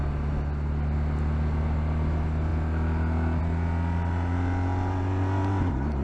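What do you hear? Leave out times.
BMW R1250R's boxer-twin engine pulling out of a roundabout, heard from inside the rider's helmet over wind noise. The engine note climbs gradually.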